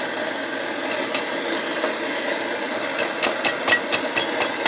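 Propane torch hissing steadily on a nail held in a steel bench vise. From about three seconds in, a hammer strikes the heated nail in quick, even blows, about four a second.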